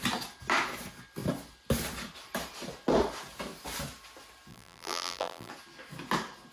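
Handling of a hard plastic ammo crate being lifted out of a cardboard box and set down on a table: a string of hollow plastic knocks, scrapes and cardboard rustles, with the loudest knock about three seconds in.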